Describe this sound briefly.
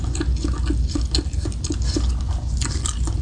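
Close-miked chewing of Spam, with many small wet mouth clicks and a few sharper clicks that stand out, the loudest late on. A steady low hum runs underneath.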